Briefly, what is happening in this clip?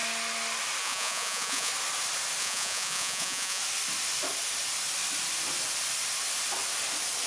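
Steady hiss of a CNC machining center cutting dry under an MQL air-and-oil-mist nozzle.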